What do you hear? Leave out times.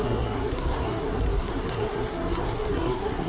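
Mountain bike rolling on pavement, picked up by a handlebar-mounted action camera.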